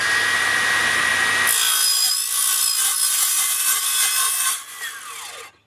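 Makita XGT 40V CS002G cordless cold-cut metal circular saw with an Efficut metal blade, cutting through stainless steel square tube with a loud, steady cutting noise whose tone shifts about one and a half seconds in. Near the end the cut finishes and the blade's whine falls away quickly as the saw spins down.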